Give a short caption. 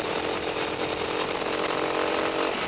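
Racing kart engine running at high revs under full throttle.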